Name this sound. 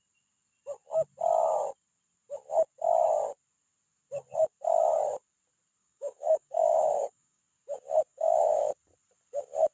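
dove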